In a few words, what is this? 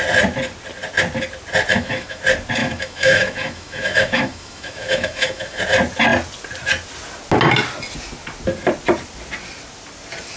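wood file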